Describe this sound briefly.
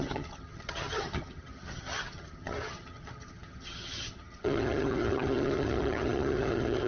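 Sliced onions slid off a cutting board into a pot of simmering beef, with scattered soft clicks and scrapes as the pieces drop and the board scrapes the rim.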